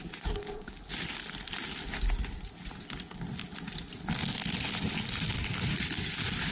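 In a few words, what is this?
woodland debris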